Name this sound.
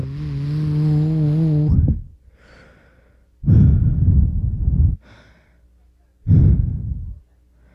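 human breathing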